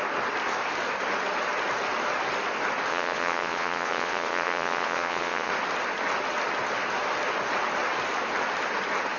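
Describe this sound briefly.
Loud, steady rush of floodwater: an even, unbroken wash of water noise that does not change.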